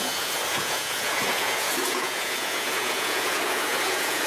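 A steady, loud rushing hiss, with a brief click about two seconds in.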